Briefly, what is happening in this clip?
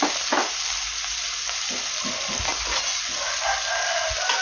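Oyster mushrooms sizzling as they fry in a little oil in a non-stick pan: a steady hiss.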